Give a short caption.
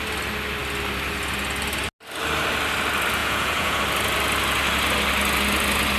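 Diesel engines of a tracked excavator and farm tractors running steadily, with a held droning tone over the engine noise.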